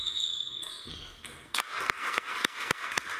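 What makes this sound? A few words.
applause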